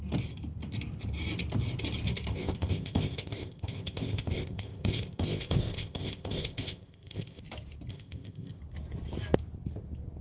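Razor blade scraping paint off a copper cold water pipe in quick, rapid strokes, cleaning it to bare metal so a ground clamp makes good contact. The scraping thins out about three quarters of the way through, with a single sharp click near the end.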